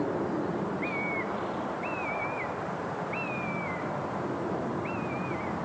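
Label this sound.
animal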